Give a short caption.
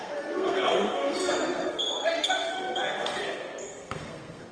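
A basketball dribbled on a hardwood gym floor, with repeated sharp bounces, sneakers squeaking and players' and coaches' shouts, all echoing in a large, mostly empty gym.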